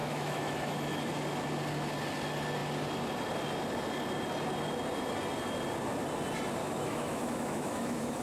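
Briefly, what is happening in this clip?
LHB passenger coaches of an Indian Railways Rajdhani Express rolling past a platform: a steady rumble of wheels on rail, with thin, high squealing tones from the wheels above it.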